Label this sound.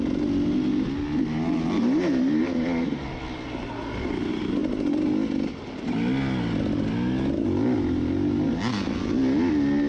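dirt bike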